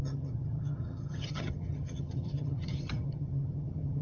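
Tarot cards being handled: a card slid off the deck with soft rubbing and rustling of card stock, a small flurry of it about one and a half seconds in and a sharp click near three seconds, over a steady low hum.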